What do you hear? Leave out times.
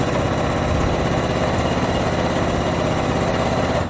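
Pfaff computerised sewing machine stitching a long, loose gathering row, its motor whining up as it starts.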